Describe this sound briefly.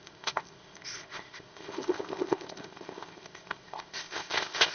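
Eraser scrubbing back and forth on sketchbook paper in quick strokes, rubbing out pencil lines from an inked drawing, with a few taps and paper rustles.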